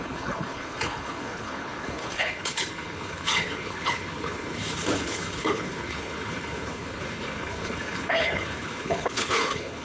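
Metal clanks and knocks, some ringing briefly, as a machined cast-iron truck brake drum is handled and lifted off a lathe's four-jaw chuck. A steady low machine hum runs underneath.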